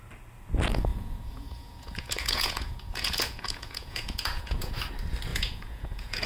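Sealed plastic printhead pouches crinkling and rustling as they are handled, with a single thump about half a second in that is the loudest sound, followed by quick crackly rustles.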